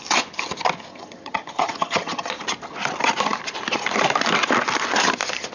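Handling a cardboard blind box and the sealed black plastic bag taken out of it: irregular crinkling and small sharp clicks of card and plastic, getting busier in the second half.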